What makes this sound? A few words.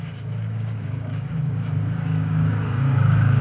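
vehicle engine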